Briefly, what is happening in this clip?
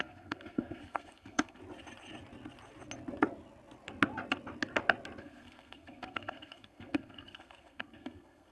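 Green stone pestle pounding and grinding chunks of dried multani mitti (fuller's earth clay) in a stone mortar. Irregular sharp knocks and cracks sound over a gritty scraping crunch as the clay breaks down to powder.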